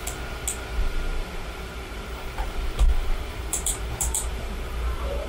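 Computer mouse clicking about eight times, several of the clicks coming in quick pairs.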